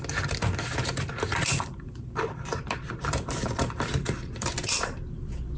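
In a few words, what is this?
microwave oven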